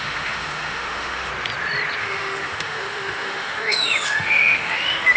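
Outdoor ambience: a steady background hiss with small birds chirping, the chirps coming thicker from about three and a half seconds in.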